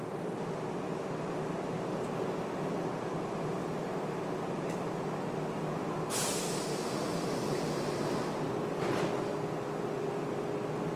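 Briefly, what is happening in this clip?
Kintetsu 9820 series electric multiple unit running: steady wheel-and-rail running noise.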